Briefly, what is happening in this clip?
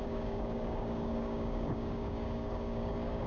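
Yamaha XSR125's single-cylinder four-stroke engine running at a steady cruising speed, with wind and road rumble underneath.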